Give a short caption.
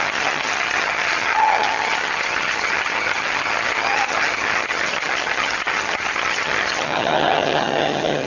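A large audience applauding and cheering, with scattered shouts and whoops over steady clapping.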